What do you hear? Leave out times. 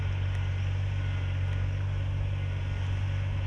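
Sakpattana FourJet S self-propelled boom sprayer running steadily, its engine droning evenly under a faint hiss of spray from the boom nozzles.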